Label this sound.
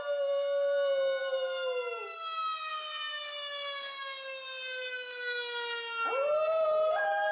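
dog howl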